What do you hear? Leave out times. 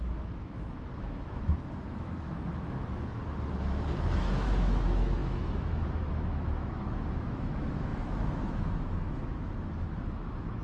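City street traffic: vehicles passing one after another, each swelling and fading, over a steady road hum.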